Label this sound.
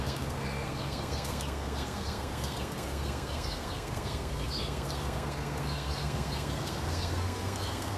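birds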